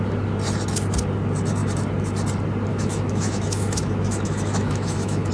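Pen writing by hand on paper: a run of faint, short scratching strokes as a word is written out, over a steady low hum.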